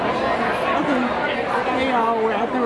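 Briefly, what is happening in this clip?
Restaurant dining-room chatter: many overlapping voices talking at once, cutting in suddenly after a moment of silence.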